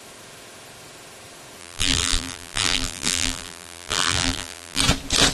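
Foil wrapper of a trading-card pack crinkling and tearing in six short bursts, starting about one and a half seconds in, as the pack is ripped open.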